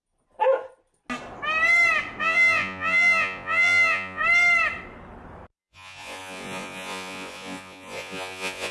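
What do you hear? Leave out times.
A string of different animal calls.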